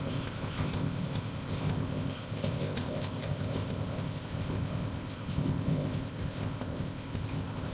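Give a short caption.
Kartar farm machine's engine running steadily: a continuous low drone with small rises and dips in level.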